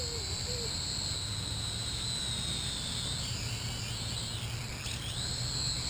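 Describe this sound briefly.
Propel Cloud Rider quadcopter drone's motors and propellers whining high and steadily.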